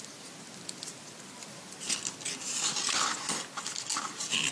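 A hand rummaging in a cardboard phone box and its packaging tray: rustling and scraping with several sharp clicks, starting about two seconds in.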